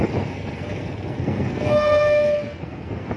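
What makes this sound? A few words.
vehicle horn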